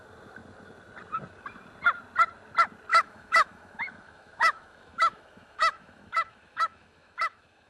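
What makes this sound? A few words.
animal call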